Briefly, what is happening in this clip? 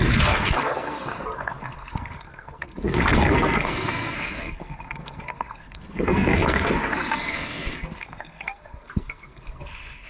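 Scuba diver breathing through a regulator.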